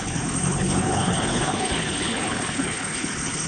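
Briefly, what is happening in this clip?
Police tow truck's engine running as it moves slowly, amid the noise of a large crowd.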